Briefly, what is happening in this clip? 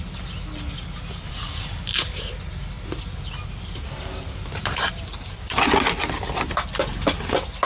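Steady low wind rumble on the microphone with a faint high steady hum.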